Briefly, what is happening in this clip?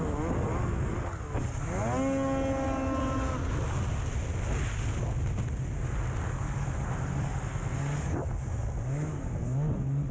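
Snowmobile engine running at speed, with wind and track noise throughout.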